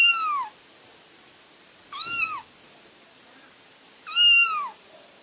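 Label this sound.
kitten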